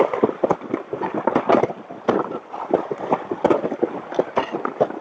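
Footsteps crunching on glacier ice as hikers walk: irregular sharp crunching steps, about two to three a second.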